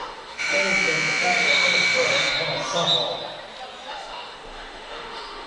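Gymnasium scoreboard horn sounding one harsh buzz, about two seconds long, starting about half a second in and cutting off suddenly: the signal that a timeout is over. Crowd chatter runs underneath.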